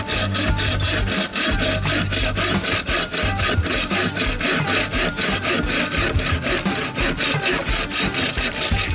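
An EKA Combi Saw 21 bow saw cutting through a dead branch in quick, even back-and-forth strokes, its teeth rasping through the wood.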